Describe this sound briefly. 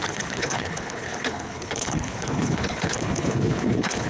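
Wheelchair rolling over cracked, uneven concrete sidewalk: the wheels and frame rattle steadily, with many sharp knocks as it jolts over cracks, joints and broken patches.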